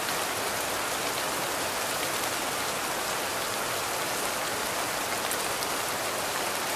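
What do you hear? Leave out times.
Steady rain falling: a dense, even hiss with faint scattered drop ticks.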